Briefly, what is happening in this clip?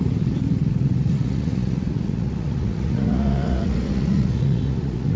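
Engine hum and street traffic noise in slow, congested traffic, with motorcycles running close by.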